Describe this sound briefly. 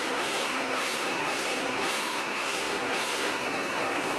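Steam locomotive standing still, its steam hissing steadily.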